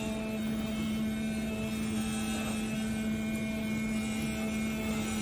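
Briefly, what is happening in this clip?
CNC oscillating knife cutter running as its vibrating blade cuts KT foam board: a steady, even hum with one strong low tone, and fainter higher tones coming and going.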